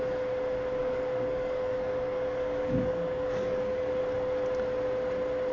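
Steady background hum holding one pitch, over a constant hiss: workshop room tone.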